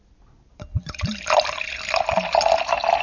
wine/water pouring into a glass
bottle, glass, wine